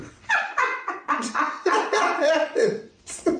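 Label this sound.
laughter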